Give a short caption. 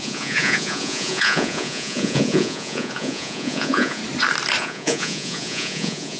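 Small round plastic lids clacking and sliding on a wooden floor as a kitten bats at them, with a few sharp, scattered clacks.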